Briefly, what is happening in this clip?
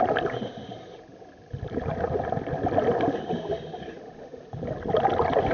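Scuba regulator exhaust bubbles.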